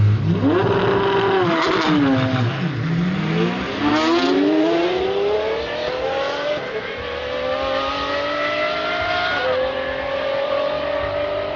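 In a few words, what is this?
car engine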